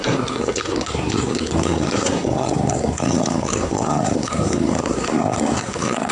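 A tabby kitten purring steadily while it licks and mouths a cloth, the purr swelling every second or so, with many small clicks of its tongue on the fabric.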